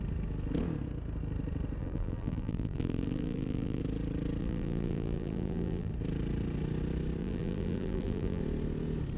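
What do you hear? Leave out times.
2005 Suzuki RM-Z 450's single-cylinder four-stroke engine running under load while being ridden, its pitch climbing several times as the throttle is opened and dropping back at each shift or roll-off.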